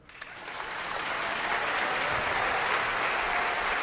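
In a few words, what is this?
applause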